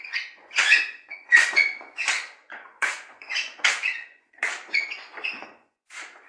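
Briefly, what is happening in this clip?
Two long sparring sticks clacking against each other as they strike and block.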